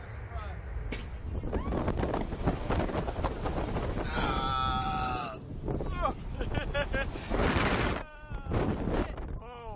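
Rushing wind buffeting a ride-mounted camera's microphone as a SlingShot reverse-bungee capsule is launched, growing loud about one and a half seconds in. A rider's long strained cry comes about halfway through, with shorter yells and groans after.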